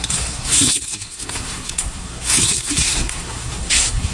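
Pull-starting a go-kart's Honda small engine after a shot of starting fluid: the recoil starter cord is yanked about three times, each a short rasping zip, and the engine does not catch.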